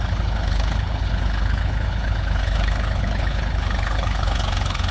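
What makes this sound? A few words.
diesel engine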